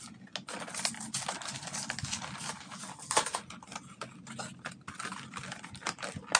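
A Pokémon Hidden Fates pin collection box, cardboard with a clear plastic window, being struggled open by hand: a run of sharp clicks, crackles and rustles of plastic and cardboard.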